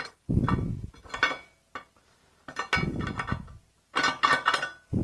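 Hammer striking a small steel piece on rectangular steel tubing: repeated sharp blows in short groups, each clanging and ringing briefly.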